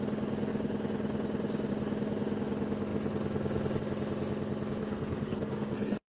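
Mercedes-Benz car engine running at a steady speed, heard from inside the cabin, with a fine rapid pulsing and one sharp knock about three and a half seconds in. It cuts off suddenly near the end.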